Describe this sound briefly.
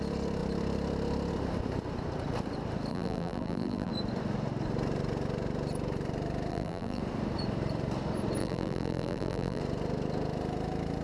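Go-kart's small petrol engine running hard, its pitch rising and falling again and again as the driver lifts off and accelerates through the corners.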